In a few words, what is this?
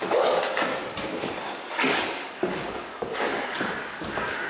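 footsteps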